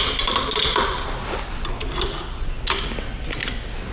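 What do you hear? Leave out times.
Metal hand tools and small metal parts clinking and tapping against each other in a run of irregular small clicks.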